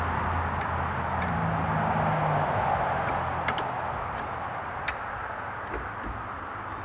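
Light metallic clicks as a hex key and the steel bike-rack parts are handled, two sharper ones about halfway through, over a steady background hiss.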